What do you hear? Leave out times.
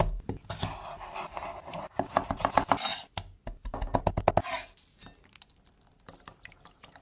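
A run of close-up food-preparation sounds: bursts of rapid scraping and rubbing strokes with short pauses between them, among them a fresh wasabi root being grated on a wooden board grater.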